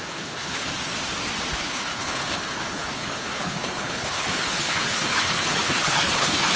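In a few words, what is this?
creek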